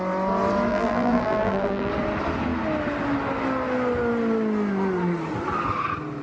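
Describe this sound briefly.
Sports car engines on a race circuit, a Ferrari 458's V8 among them. The cars rev hard and pass by, engine pitch climbing through the revs, stepping with gear changes and falling away as they go past.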